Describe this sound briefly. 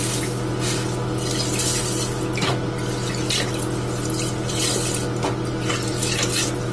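Water dripping and splashing back into a small washing-machine tub as wet clothes are wrung out by hand, with scattered small splashes throughout. A steady low hum runs underneath.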